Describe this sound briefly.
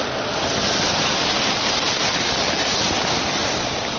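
Steady hiss of falling rain mixed with wind buffeting the microphone, with a few faint ticks.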